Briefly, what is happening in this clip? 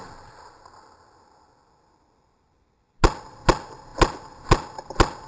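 Rock River Arms AR-15 in .223/5.56 firing: a single shot.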